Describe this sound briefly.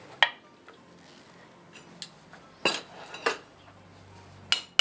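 A sharp metal clank.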